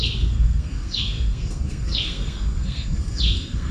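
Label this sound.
bird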